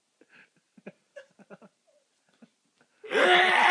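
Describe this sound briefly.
Scattered soft chuckles.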